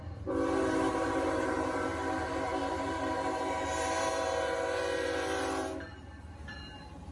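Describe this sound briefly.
Multi-tone air horn of a GE ES44AC diesel locomotive sounding the grade-crossing signal: long, long, short, long, the last blast the longest, over the steady low rumble of the approaching train.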